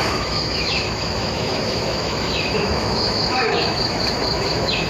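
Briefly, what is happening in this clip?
Insects trilling in a steady, high-pitched, pulsing chorus.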